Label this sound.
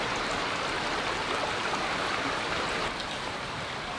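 creek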